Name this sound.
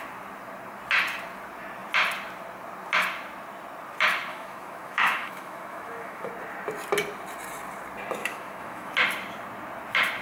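knife chopping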